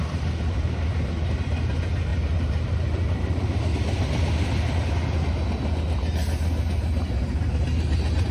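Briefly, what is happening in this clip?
Diesel locomotive running with a steady low engine drone and continuous rolling noise.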